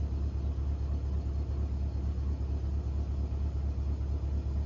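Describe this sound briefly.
Scania R143 V8 diesel engine running steadily at idle while the wrecker's hydraulic underlift boom is worked.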